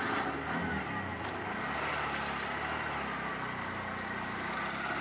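Auto-rickshaw running steadily through street traffic. Its engine drone is blended with the noise of other vehicles around it.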